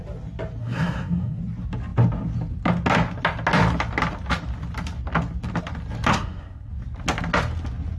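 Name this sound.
plastic handling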